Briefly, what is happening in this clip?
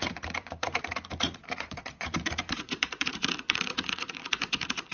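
Typing on a Topre Realforce RGB keyboard with Topre capacitive switches.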